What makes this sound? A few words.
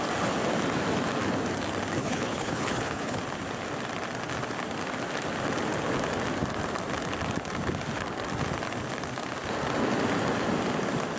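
rain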